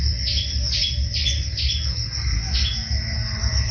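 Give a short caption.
Steady high-pitched drone of insects in the field.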